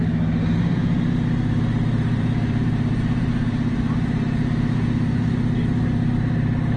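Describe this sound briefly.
Underfloor diesel engine of a Class 153 diesel railcar heard from inside the carriage, running under power as the train pulls away from the station.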